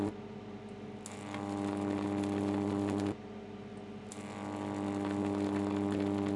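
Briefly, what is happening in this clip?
Large 8 kV, 375 mA neon sign transformer, run at full power with its current-limiting shunt removed, drawing a long high-voltage arc that gives a loud mains buzz. The arc breaks and re-strikes about a dozen times, the buzz dropping out briefly and coming straight back each time.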